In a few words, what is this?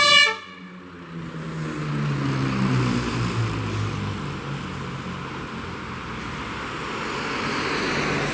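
siren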